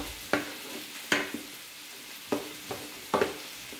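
Wooden spatulas stirring pork and vegetables in a large frying pan, about six sharp scrapes against the pan over a steady sizzle of frying.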